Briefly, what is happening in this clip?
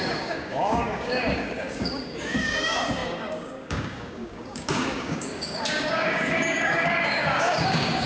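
Basketball being dribbled on a hardwood gym court amid players' and spectators' voices during a game.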